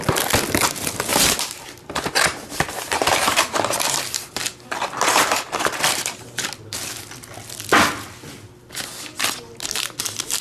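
Plastic and foil wrapping on trading-card boxes and packs being torn open and crumpled by hand: a run of irregular crinkles and rips, with one louder rip about seven and a half seconds in.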